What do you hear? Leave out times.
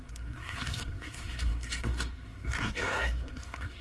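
Lemon halves being pressed and twisted by hand on a plastic citrus reamer, with irregular knocks, clatter and scraping of the plastic juicer and lemons.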